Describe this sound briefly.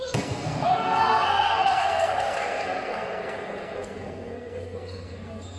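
Players' voices and calls during an indoor volleyball game, echoing in a large hall.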